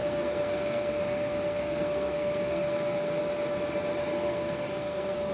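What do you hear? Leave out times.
Steady mechanical hum with one constant mid-pitched tone in it, like a fan or other running machine.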